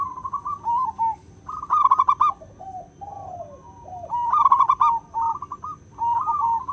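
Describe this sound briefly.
Zebra dove cooing.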